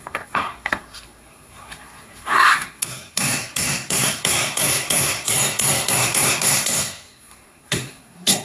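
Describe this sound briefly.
A steel hammer strikes the rusty steel handle of a pocket knife on a wooden block.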